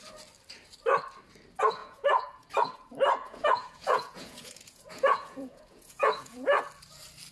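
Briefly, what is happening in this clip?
A litter of young puppies yipping and whining.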